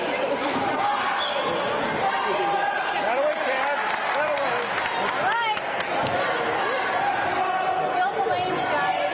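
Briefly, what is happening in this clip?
A basketball bouncing on a hardwood gym floor during play, over the steady chatter of a crowd of spectators.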